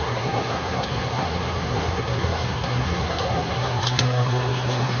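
A steady low hum over a faint hiss, with a few light clicks, the clearest about four seconds in.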